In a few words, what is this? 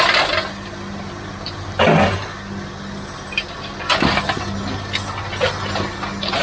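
scrap metal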